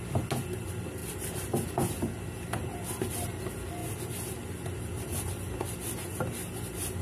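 Hands kneading dough in a metal bowl: soft rubbing and pressing, with scattered light clicks and knocks from the bowl as it is turned.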